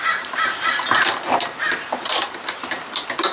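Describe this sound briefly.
Irregular metallic clicks and clinks of hand tools (socket, Allen key, locking pliers) working the top nut of a coilover strut as it is tightened down by hand.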